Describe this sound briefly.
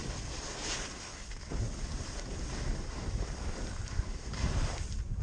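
Wind buffeting the microphone as a skier descends, mixed with skis hissing and scraping over chopped-up spring snow.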